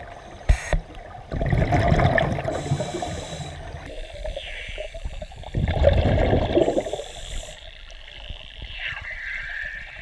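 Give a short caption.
Scuba diver breathing underwater through a regulator.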